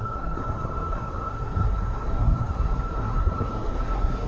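Wind buffeting the action camera's microphone on a moving electric scooter at about 39 km/h, a dense unsteady low rumble. A thin steady high whine runs under it and stops shortly before the end.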